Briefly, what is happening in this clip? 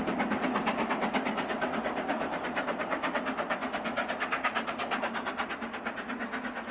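LMS Princess Coronation class four-cylinder Pacific steam locomotive 6233 Duchess of Sutherland hauling its train away.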